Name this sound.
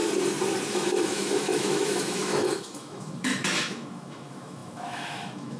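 kettle filling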